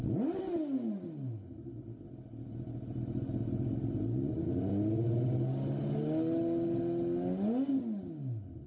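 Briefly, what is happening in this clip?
Suzuki GSX-S1000 inline-four running through a Lextek CP1 aftermarket silencer, idling between about eight quick throttle blips, each rev rising sharply in pitch and dropping straight back to idle.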